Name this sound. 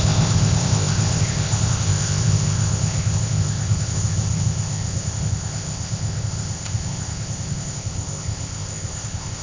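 vehicle engine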